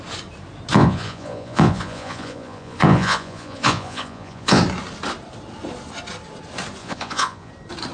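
A wooden stick jabbed into the soil of a planting hole, knocking sharply six times about a second apart, then fainter ticks and rustling.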